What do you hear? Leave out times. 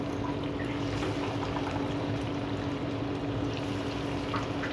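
Breaded chicken-and-potato donuts sizzling steadily in hot oil in a frying pan, with a few faint pops, over a steady low hum.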